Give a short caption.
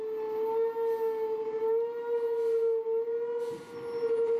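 CCC LET2 front-loader garbage truck running at idle.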